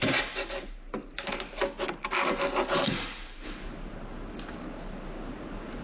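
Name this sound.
spark plug gapper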